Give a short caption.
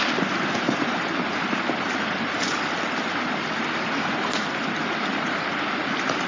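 Leather bullwhip cracking.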